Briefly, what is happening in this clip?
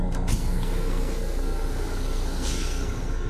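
Steady low rumble and hum of an M7 electric railcar, heard inside its small restroom.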